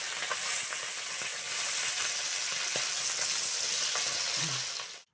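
Whole galunggong (round scad) fish sizzling loudly as they fry in hot oil in an aluminium wok, with a few light scrapes of a metal spatula. The sizzle cuts off suddenly shortly before the end.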